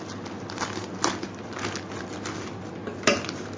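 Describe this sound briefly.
Plastic courier mailer bag crinkling and rustling as it is handled and torn open by hand, with scattered sharp crackles.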